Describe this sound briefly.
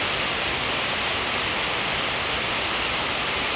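A steady, unchanging hiss, with nothing else standing out.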